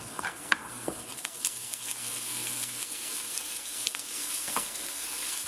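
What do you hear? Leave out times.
Strips of bacon and green chili sizzling in a stainless steel frying pan, stirred with a wooden spatula that clicks and scrapes against the pan.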